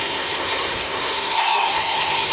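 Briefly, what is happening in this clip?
Chisel cutting a spinning wood spindle on a lathe in repeated passes: a hissing scrape that comes and goes.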